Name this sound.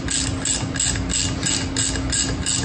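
ratchet wrench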